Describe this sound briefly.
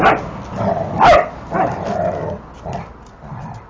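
Two dogs playing rough with each other, growling.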